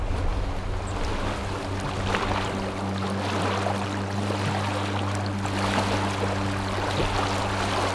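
Small waves lapping against a pebble lakeshore in a steady wash, with a faint steady low hum underneath.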